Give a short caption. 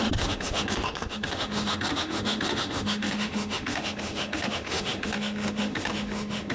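3 hp Ideal vertical single-cylinder hit-and-miss engine with ignitor ignition running: a fast, even mechanical clatter while it coasts between firings.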